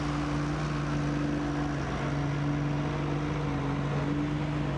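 Diesel Dodge Ram pulling truck's engine under full load dragging a weight-transfer sled. It is held at a steady high pitch and sounds strong.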